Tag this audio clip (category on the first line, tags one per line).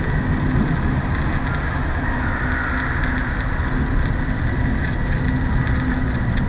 Soundscapes > Nature
nature
weather-data
phenological-recording
modified-soundscape
alice-holt-forest
natural-soundscape
data-to-sound
field-recording
sound-installation
raspberry-pi
Dendrophone
artistic-intervention
soundscape